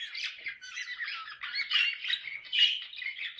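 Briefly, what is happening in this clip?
Budgerigars chattering and warbling without a break, the dense courtship chatter of a breeding pair.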